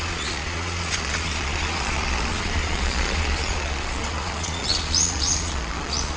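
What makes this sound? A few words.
birds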